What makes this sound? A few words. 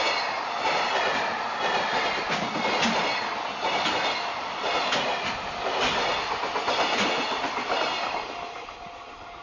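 freight train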